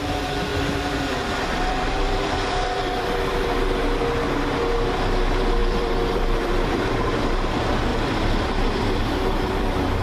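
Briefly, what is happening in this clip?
Class 172 Turbostar diesel multiple unit running past at close range: the drone of its diesel engines with a few steady held tones, over wheel-and-rail noise.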